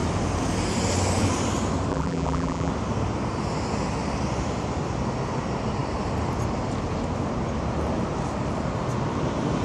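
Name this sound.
car exhaust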